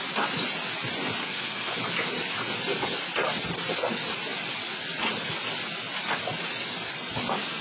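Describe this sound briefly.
Heavy rain falling in a steady hiss, with irregular sharp ticks and knocks of hailstones striking.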